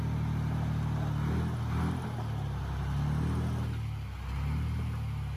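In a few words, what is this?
diesel engine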